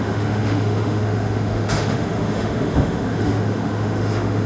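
Steady low hum of commercial kitchen ventilation, with a light click about two seconds in and a short knock about a second later as a convection oven's door is handled and opened.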